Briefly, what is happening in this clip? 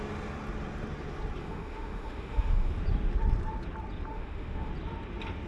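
Town street ambience with car traffic: a car approaching along the road.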